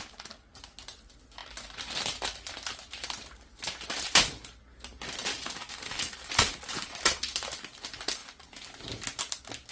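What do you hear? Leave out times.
Clear plastic shrink wrap crinkling and rustling in irregular bursts as it is handled and peeled off a card portfolio, with a few sharper snaps.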